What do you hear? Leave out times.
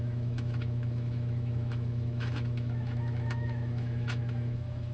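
Scattered clicks and light knocks of a DSLR camera body and zoom lens being handled.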